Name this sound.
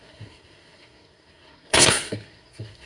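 air compressor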